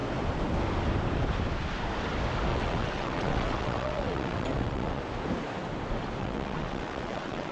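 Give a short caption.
Rushing whitewater of a river rapid around a drifting raft, steady throughout, with wind buffeting the microphone.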